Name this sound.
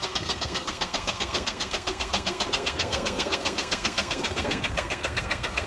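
tractor engine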